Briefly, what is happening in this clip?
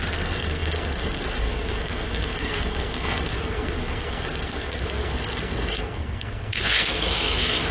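Battery-powered spray cart's pump running steadily with a low hum while a water stream shoots from the hose nozzle.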